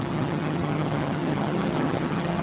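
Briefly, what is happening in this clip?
Background noise of the Changi Airport Skytrain platform and the waiting driverless people-mover train: a steady hiss and hum with a faint high whine.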